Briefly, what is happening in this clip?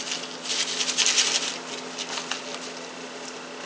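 Dry instant oatmeal being sprinkled and spread by hand over a layer of cake mix: intermittent soft rustling and scratching, over a steady low hum.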